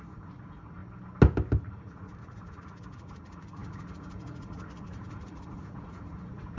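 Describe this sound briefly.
A steady low hum with sharp knocks from seasoning containers being handled.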